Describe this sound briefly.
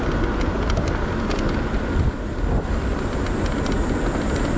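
A car driving through city traffic: steady road and engine noise, with some wind on the microphone.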